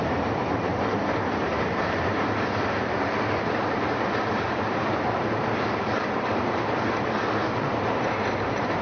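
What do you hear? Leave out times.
Toei 10-300 series subway car heard from inside the cabin while running between stations: a steady, loud rumble of wheels on rail and running gear.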